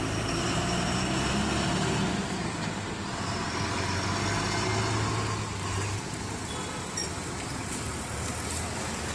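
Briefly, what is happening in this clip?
Diesel buses running and manoeuvring, a steady engine drone that swells and fades as they move off and pass by.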